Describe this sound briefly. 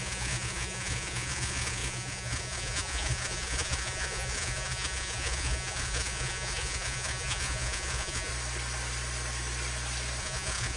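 Steady hum of water pumps with the rush of circulating water, as in fish holding tanks.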